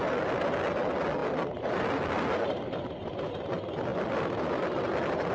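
A mini bike's small engine running under way on a gravel trail, with wind buffeting the microphone throughout.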